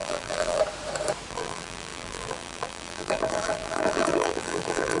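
Screws being driven into the back plate of a metal guitar-pedal enclosure: faint small metallic clicks and scrapes of screwdriver and screws. They come in two spells, with a quieter pause between.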